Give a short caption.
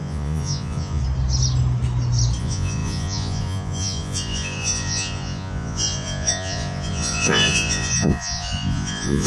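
Wind chimes tinkling continuously. About eight sharp thunks of thrown knives striking a wooden target come in three groups.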